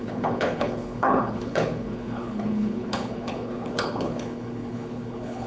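Clicks and knocks of a sewing machine and its fabric being handled after the stitching stops, irregular, with the loudest knock about a second in, over a steady low hum.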